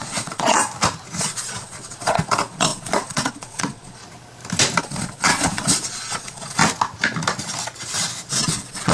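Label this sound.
wooden pieces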